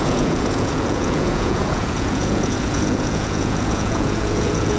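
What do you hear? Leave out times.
Motor scooter engine running at cruising speed, with a steady rush of wind on the microphone and road noise from passing traffic.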